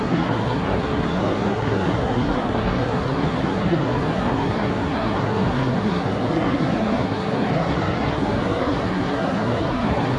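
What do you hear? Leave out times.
Steady rush of ocean surf breaking on a sandy beach, mixed with wind on the microphone, even throughout.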